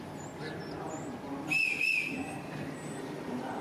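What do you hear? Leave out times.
Electric commuter train (Civia unit) approaching along the platform, its running noise slowly growing.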